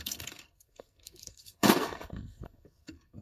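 Plastic LEGO pieces and minifigures clicking and rattling as a hand handles a set on a shelf, with a louder scrape about one and a half seconds in.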